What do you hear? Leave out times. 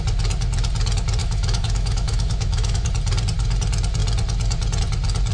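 Harley-Davidson Twin Cam 107 big-bore V-twin running on a chassis dyno during tuning.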